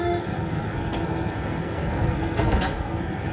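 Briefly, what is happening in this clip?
On board a Siemens VAL 208 rubber-tyred automated metro car: steady rumble of the car.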